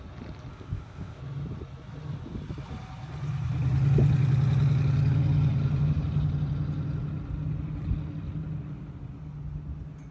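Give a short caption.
1965 Oldsmobile Cutlass convertible's 330 V8 running.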